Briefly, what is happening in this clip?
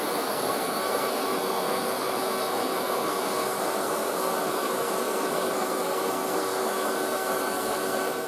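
Pressurised water jetting up through perforated hoses in a shallow water-feature tray, a steady rushing hiss.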